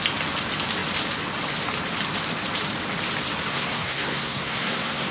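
Soft, steady rain: an even hiss with scattered small drop ticks.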